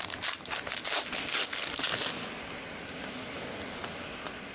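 Plastic wrapper of a trading-card pack crinkling and tearing as the pack is ripped open: a dense crackle for about two seconds, then it dies down.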